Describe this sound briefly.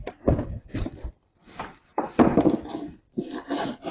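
Scrap wooden planks being handled.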